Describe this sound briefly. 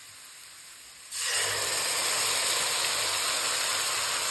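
Onions and whole spices frying in oil in a steel kadai, stirred with a metal spatula that scrapes and clinks against the pan.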